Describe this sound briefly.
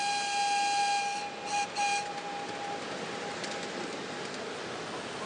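Steam whistle of a live steam model locomotive.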